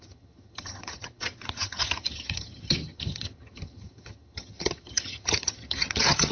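A trading card pack's plastic wrapper being torn open and crinkled: a run of irregular crackles and rips, loudest near the end.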